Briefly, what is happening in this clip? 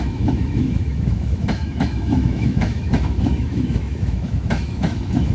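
Passenger express train coaches running past at speed, the wheels clattering over rail joints in quick, irregular clicks over a steady rumble.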